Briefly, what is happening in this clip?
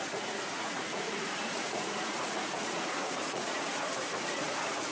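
Alluvial gold washing plant running.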